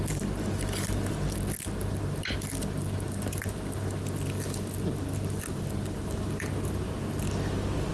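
Russian tortoise biting off and chewing a molokhia (jute mallow) leaf: several short, crisp crunches at irregular intervals, the loudest about two seconds in.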